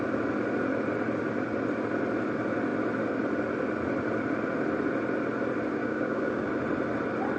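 A steady machine hum with hiss, even in level throughout, with nothing else standing out.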